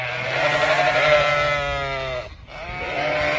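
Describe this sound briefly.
A flock of Zwartbles sheep bleating, many calls overlapping one after another without a break: hungry sheep calling for their feed.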